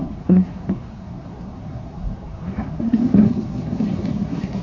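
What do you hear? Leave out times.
Homemade water ram pump worked by hand: a few irregular knocks from its valve.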